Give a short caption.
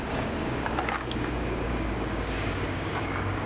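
Steady low rumble of city traffic and urban background noise.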